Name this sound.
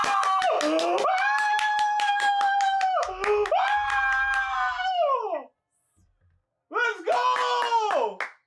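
yelling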